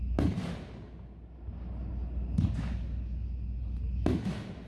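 Consumer aerial firework cake (the 10-shot White Knight) firing shells: three sharp booms about two seconds apart, each followed by a short echo.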